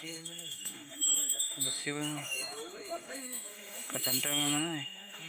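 Men's voices chanting in held, wavering phrases, with small metal hand percussion ringing and jingling over them.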